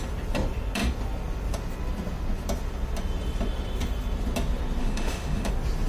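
A hand screwdriver taking the screws out of an LCD TV's backlight inverter board: short sharp clicks at uneven spacing, about one or two a second, as the screws turn loose.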